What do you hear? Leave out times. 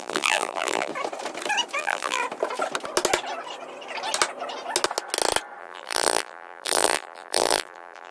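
Bench chisel paring out dovetail waste in walnut: a dense, irregular run of small cuts and scrapes.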